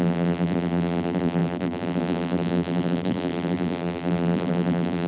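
Wind buffeting the microphone: a steady rushing noise with no clear pitch.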